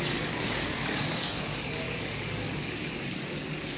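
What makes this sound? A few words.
traffic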